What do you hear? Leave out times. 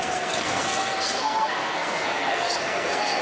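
Fencing shoes squeaking and stamping on the piste, with short sharp clicks of foil blades meeting, over voices carrying in a large hall.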